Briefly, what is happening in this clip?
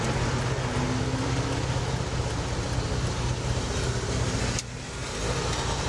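Fiat 850's rear-mounted four-cylinder engine running steadily under way, heard from inside the cabin.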